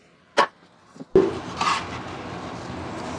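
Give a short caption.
Wooden cribbing blocks knocking as they are set in place by hand under a machine's foot.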